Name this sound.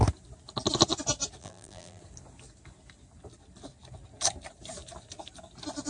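goat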